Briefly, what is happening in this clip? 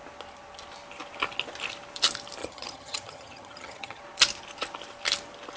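Close-miked biting and chewing of crispy fried chicken, Jollibee Spicy Chickenjoy, with sharp crackles of the breaded skin coming at irregular intervals over a faint steady hum.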